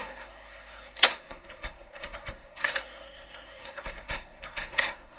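JVC XL-M407 CD changer's mechanism switching to disc 2 in the magazine: a small motor running with a string of clicks and clunks, a thin steady whine for about a second near the middle, and everything stopping a little after five seconds in.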